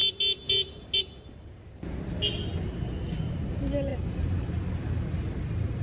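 Car horn tooted four times in quick succession, short sharp beeps, followed by a steady low rumble of traffic.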